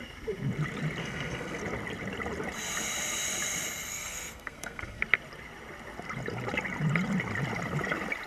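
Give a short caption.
Scuba breathing through a regulator underwater.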